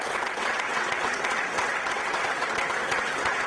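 An audience applauding steadily: many hands clapping at once.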